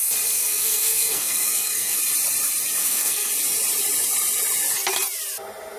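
Angle grinder with a thin cut-off disc cutting through a steel flat bar held in a vise: a loud, steady, hissing grind. About four and a half seconds in there is a sharp clank and a short falling whine, then the sound cuts off.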